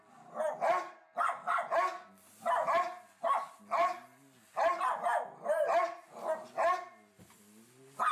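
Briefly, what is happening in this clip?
Two miniature schnauzers barking repeatedly, short barks coming in quick runs of several with brief pauses between.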